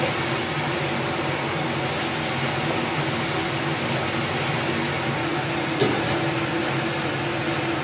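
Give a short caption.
Steady mechanical hum of kitchen ventilation.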